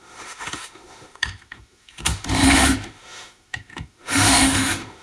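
A Stihl 2-in-1 chain sharpener rasping across a chainsaw cutter tooth in two firm push strokes, each under a second. The round and flat files sharpen the cutter and take down its depth gauge in the same stroke. A few faint clicks come before the strokes as the tool is seated on the chain.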